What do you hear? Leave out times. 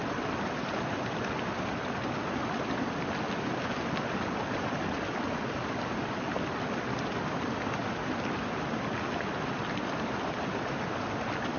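A small brook flowing over rocks, a steady rushing and burbling of water.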